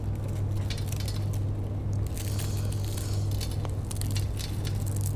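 Thin, dry kori roti rice wafers crushed and crumbled by hand: many small, irregular crisp crackles as the pieces break and drop onto a steel plate, over a steady low hum.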